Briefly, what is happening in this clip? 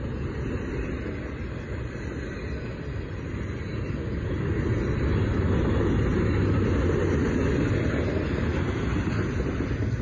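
Double-stack container well cars of a CSX freight train rolling past: a steady rumble of steel wheels on rail, with a rapid clatter of clicks.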